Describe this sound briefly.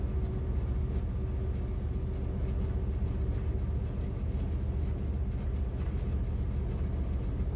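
Steady low rumble of a V/Line N class diesel locomotive running at speed along the track, its engine drone mixed with the sound of wheels on the rails.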